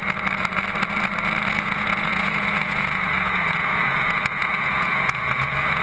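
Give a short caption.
Twin Yanmar 260 hp diesel engines of a Stirling 34 powerboat running hard under way, heard through an onboard camera with wind and rushing water.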